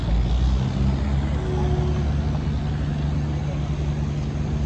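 Steady low engine drone of several even pitches, swelling at the start and then holding, over a general city and river hum.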